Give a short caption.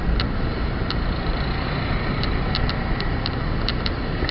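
Bicycle in motion.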